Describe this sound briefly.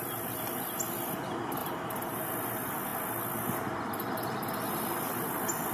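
Steady outdoor ambience: an even rushing noise with a constant, very high-pitched shrill band over it, and three faint, short, high chirps spread through it.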